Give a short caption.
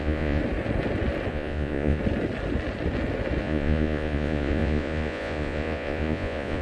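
Steady rumble of riding along a street.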